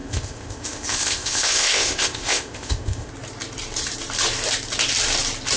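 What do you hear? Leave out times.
Topps Chrome trading-card pack wrappers crinkling and tearing open, mixed with the rustle and flick of cards handled between fingers. The sound comes as a run of short bursts.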